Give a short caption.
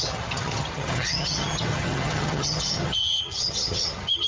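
Pet lovebirds chirping.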